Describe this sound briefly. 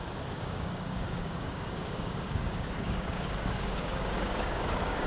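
Steady road noise heard from a scooter riding in slow city traffic: the rumble of its own engine and of the cars and motorbikes around it.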